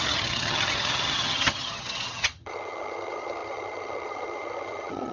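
Ryobi 18-volt cordless drill drilling into a brass pipe fitting held in a vise, boring the hole that will be tapped for a thumb screw; the motor whine sags and recovers as the bit cuts, then stops abruptly about two and a half seconds in. After it, a quieter steady hiss with a thin high whine.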